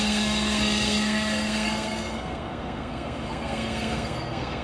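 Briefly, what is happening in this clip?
Train of loaded ballast hopper wagons rolling slowly during shunting.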